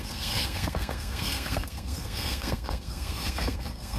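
Grease gun pumping fresh grease into a topper's bearing through its grease nipple: a few faint clicks about a second apart over a low steady rumble.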